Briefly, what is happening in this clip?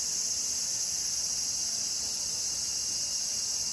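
Chorus of cicadas.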